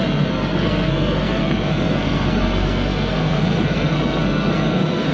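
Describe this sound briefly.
JCB backhoe loader's diesel engine running steadily under load while the backhoe digs, with a steady, slightly wavering whine over the engine noise.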